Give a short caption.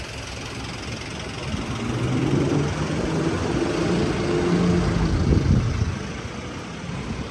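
Street traffic.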